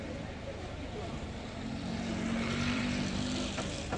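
A motor vehicle engine running steadily close by over street noise. It grows louder about two seconds in and drops off just before a short knock near the end.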